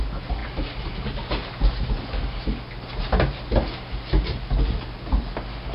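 A puppy's paws and claws pattering and scrabbling on wooden deck boards as it plays with a rubber toy, with irregular light taps and knocks, a few louder ones in the middle.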